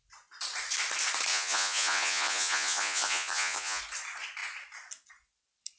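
Audience applauding, starting about half a second in and dying away after about five seconds.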